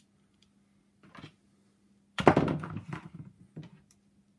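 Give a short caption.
Small plastic clicks as the parts of a steam vacuum's electromagnetic water pump are handled and fitted back together.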